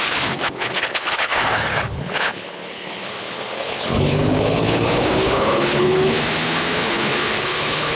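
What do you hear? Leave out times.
Aprilia SXV 550 supermoto's V-twin with full titanium Akrapovič exhaust accelerating hard, pitch climbing and dropping sharply at three quick quickshifter upshifts.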